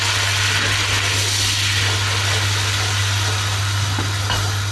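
Butter-and-flour roux sizzling gently in a pan as it is stirred with a wooden spoon, a steady soft hiss over a constant low hum.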